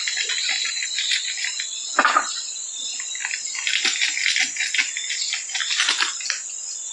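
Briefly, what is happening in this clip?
Insects droning steadily in the forest, with irregular splashes, knocks and scrapes of hands and a knife working fish in shallow river water; two sharper knocks stand out.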